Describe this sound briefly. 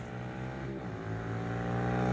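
Kawasaki KLX110R L pit bike's small single-cylinder four-stroke engine running on the throttle, its pitch climbing as it accelerates.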